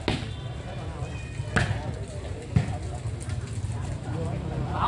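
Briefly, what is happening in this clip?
A football struck by bare feet in a foot-volleyball rally on sand: a string of sharp thuds at irregular intervals, about seven in all.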